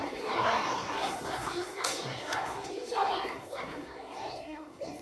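Many young children talking at once in pairs, overlapping chatter of children's voices filling a classroom.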